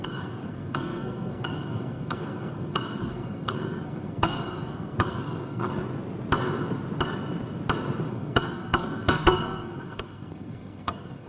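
Footsteps on a hard hallway floor, about one and a half steps a second, growing louder until about two-thirds through and then fading away. They are heard through a worn 16 mm optical soundtrack.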